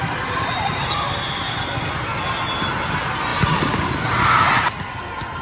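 A volleyball is struck with sharp slaps a few times during a rally, in a large echoing hall full of players' and spectators' voices. Near the end a louder burst of crowd noise cuts off suddenly.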